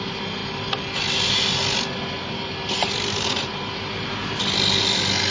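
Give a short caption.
Electric coconut grater running with a steady motor hum while coconut halves are pressed against its spinning toothed head.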